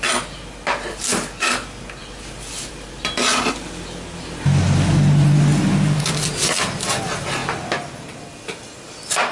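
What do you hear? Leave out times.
A chef's knife chopping vegetables on a plastic cutting board, sharp knocks of the blade against the board in quick irregular runs.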